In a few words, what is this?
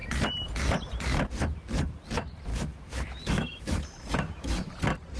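knife chopping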